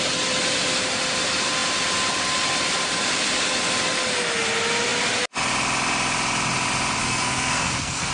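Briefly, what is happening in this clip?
Truck's diesel engine running steadily at idle after being restarted, the water-contaminated fuel cleared.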